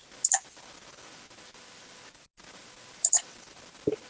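Two faint mouse clicks, one about half a second in and the other nearly three seconds later, in near silence.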